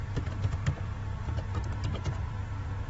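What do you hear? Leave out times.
Typing on a computer keyboard: an irregular run of key clicks over a steady low hum.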